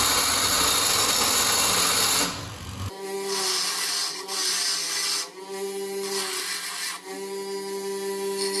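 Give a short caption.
Haina bench grinder running with a metal workpiece pressed against its stone wheel, throwing sparks.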